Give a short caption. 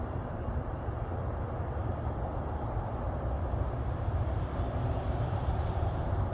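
Outdoor night ambience: a steady high chorus of insects over a continuous low rumble.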